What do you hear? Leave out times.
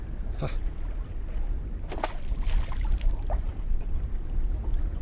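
Wind buffeting the microphone on an open boat at sea, a steady low rumble, with a few short clicks and rustles from handling fishing line and tackle.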